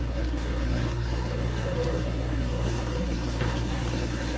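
A boat's engine running steadily, a constant low drone with a fixed hum, and faint scattered ticks over it.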